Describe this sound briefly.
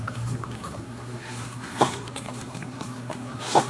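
Boxer mother licking her newborn puppies: wet licking and small mouth clicks.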